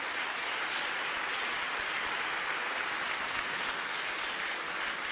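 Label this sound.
audience applause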